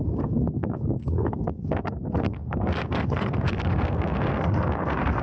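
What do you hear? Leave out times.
Wind buffeting the phone's microphone.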